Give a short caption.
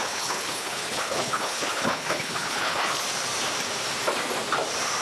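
Packaging machinery running: a steady hiss with frequent clicks and clacks.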